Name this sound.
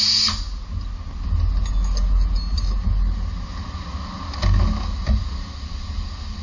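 air tool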